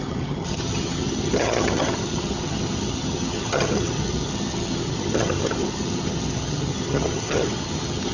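Steady low electrical hum, with a handful of short light taps and knocks from hands working on a cake on a steel counter, about one every second or two.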